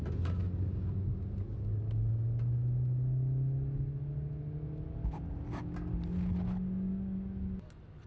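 Hyundai car's engine accelerating, heard from inside the cabin: the engine note climbs slowly and steadily in pitch, then cuts off suddenly well before the end, leaving quieter road noise.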